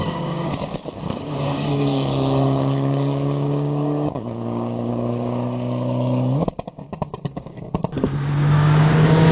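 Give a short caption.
Hillclimb race cars at full throttle, accelerating uphill through the gears: the engine note climbs and drops back at each upshift, over and over.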